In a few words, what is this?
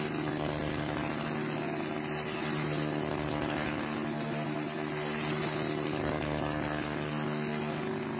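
motorcycle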